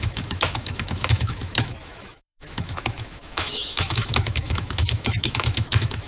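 Typing on a computer keyboard: a run of irregular key clicks, broken by a short dropout to silence a little under two and a half seconds in.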